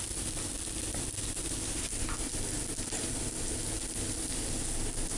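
Green pea dosa batter sizzling on a hot tawa: a steady frying hiss scattered with small crackles.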